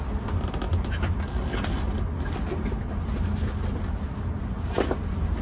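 Steady low background rumble with faint scattered clicks and handling noises from small parts being moved about, and one short louder knock about four and a half seconds in.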